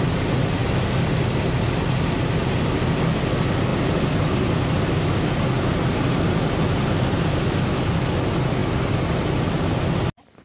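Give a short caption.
Rice mill machine running steadily while milling rice: a loud, even machine hum with a rushing noise as the grain pours through its chute into a bucket.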